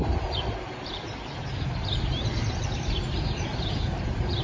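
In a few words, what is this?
bird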